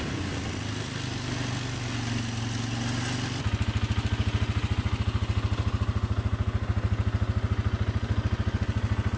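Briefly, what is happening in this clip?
Polaris ATV engine running as the quad is ridden over a dirt and grass trail.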